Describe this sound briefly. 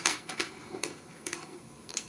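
Hard plastic parts of a Transformers Strafe action figure clicking and tapping together as a weapon accessory is worked onto the peg hole under its wing, in irregular small clicks with a few louder snaps.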